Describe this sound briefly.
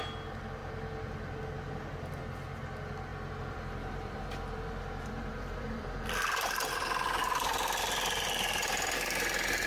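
Dowel-making machine running steadily with a low hum.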